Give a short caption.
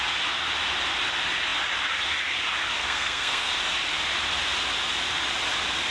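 Safety valves of the LNER Peppercorn A2 Pacific steam locomotive 60532 Blue Peter blowing off as it approaches: a loud, steady hiss of escaping steam with no exhaust beat heard. The valves have lifted because the boiler is at full pressure.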